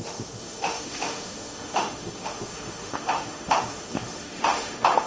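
Marker pen writing on a whiteboard: about eight short, scratchy strokes, one after another, as letters are written.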